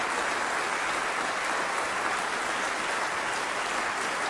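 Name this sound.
applause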